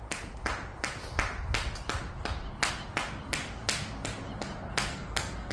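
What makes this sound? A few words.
jump rope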